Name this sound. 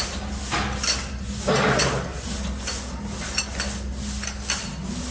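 gym equipment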